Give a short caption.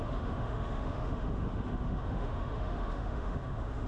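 Loud, steady wind rush over the microphone of a camera riding on a bicycle descending at speed, with the bike's road noise underneath.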